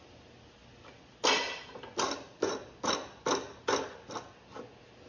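The steel vise on an Evolution R355 metal chop saw being cranked tight on a piece of angle: about a second in, a loud metal click, then a run of clicks about two or three a second that grow fainter.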